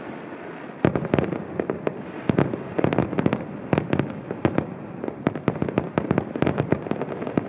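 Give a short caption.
Fireworks display: shells and low mines going off in rapid succession, a dense run of bangs and crackling over a continuous rumble.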